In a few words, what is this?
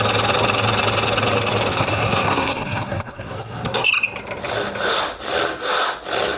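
hand saw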